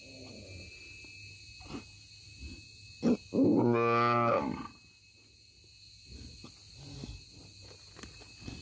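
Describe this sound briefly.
Nelore cattle bawling repeatedly and loudly.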